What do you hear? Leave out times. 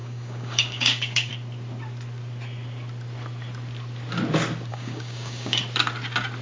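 Plastic rings and toys on a baby play gym clicking and rattling irregularly as an infant grabs and shakes them, with a steady low hum underneath.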